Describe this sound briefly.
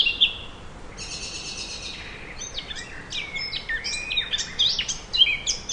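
Woodland songbirds singing in spring: several birds' quick, high warbling and chirping phrases overlap.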